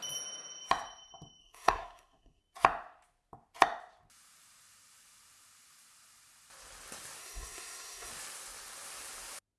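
Knife cutting through peeled raw potatoes on a wooden cutting board: four sharp chops about a second apart. After a pause comes a steady hiss for about three seconds, which cuts off suddenly.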